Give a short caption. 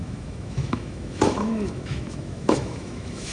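Tennis rally.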